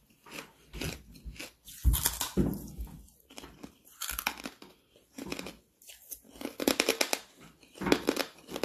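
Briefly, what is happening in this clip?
Hard charcoal being bitten and chewed, close to the microphone: dense, sharp crunching as the chunks break and grind between the teeth.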